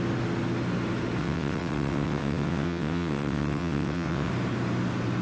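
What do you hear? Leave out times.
Deutz tractor engine running steadily while it drives a feeder wagon's mixer, which is discharging silage from its side chute.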